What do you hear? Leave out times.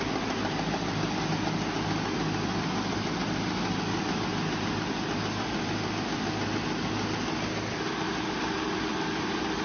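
Rice mill (palay huller) running, a loud steady machine noise with a low hum.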